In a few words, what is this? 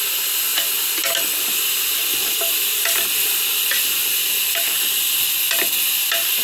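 stirring spoon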